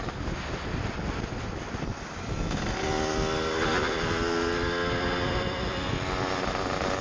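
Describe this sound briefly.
Yamaha RD 135 two-stroke motorcycle engine on the move, revving up and changing gear.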